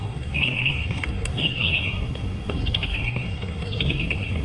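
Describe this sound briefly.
Outdoor ambience.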